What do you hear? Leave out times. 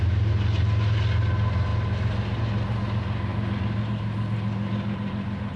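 A loaded coal train moving off, with the steady low drone of a diesel locomotive engine slowly fading.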